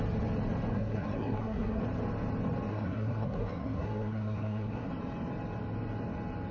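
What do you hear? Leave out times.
Zenith CH 701 STOL's 100 hp ZD C100 engine, a Rotax 912ULS clone.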